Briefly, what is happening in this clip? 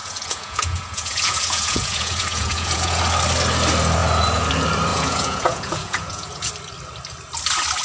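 Water splashing and wet rubber being rubbed by hand on a tractor tyre tube, coming and going in uneven swishes with a few sharp knocks. This is the water check for a puncture.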